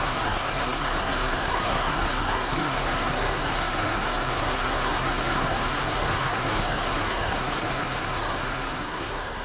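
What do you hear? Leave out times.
Chevrolet Colorado ZR2's 2.8-litre Duramax four-cylinder turbodiesel idling steadily, heard close to the open engine bay.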